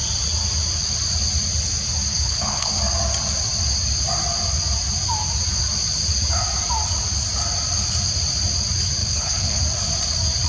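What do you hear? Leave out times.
Steady outdoor insect chorus, a constant high-pitched drone, with faint short chirping calls scattered through it and a low rumble underneath.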